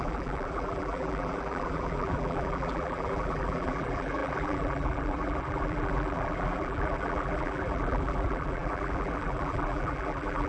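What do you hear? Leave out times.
Wind buffeting the microphone and tyre noise on pavement from an e-bike ridden at speed, a loud, steady rush.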